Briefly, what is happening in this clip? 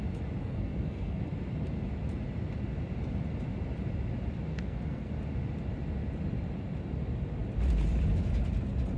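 Steady engine and airflow noise inside an airliner cabin on final approach.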